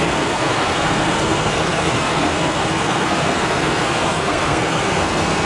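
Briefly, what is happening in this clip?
Steady rush of running water in a polar bear enclosure's pool.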